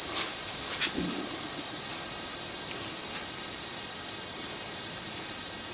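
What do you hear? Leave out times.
A dense chorus of crickets trilling steadily and unbroken, high-pitched and unchanging throughout.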